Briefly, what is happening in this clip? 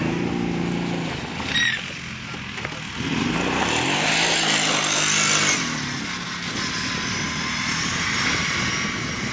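ATV engines revving as the quad bikes ride through snow, the engine pitch rising and falling.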